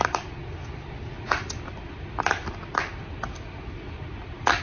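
Bubbles of a Pop It fidget toy being pressed, giving about half a dozen sharp, irregularly spaced pops.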